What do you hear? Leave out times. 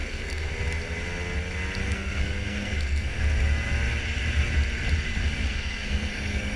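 Rotax Junior Max 125cc two-stroke kart engine running at low revs.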